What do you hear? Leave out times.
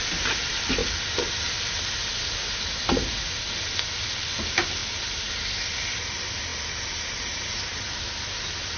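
Food sizzling steadily as it fries in a pan.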